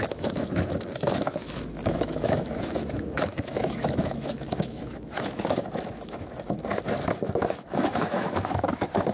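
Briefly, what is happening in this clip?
Plastic shrink wrap being torn off sealed trading-card boxes and crumpled by hand: a steady crinkling with many sharp crackles and snaps, along with the light knocks of cardboard boxes being handled.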